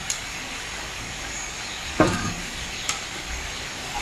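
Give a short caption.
Lug nuts being taken off a car's steel wheel by hand.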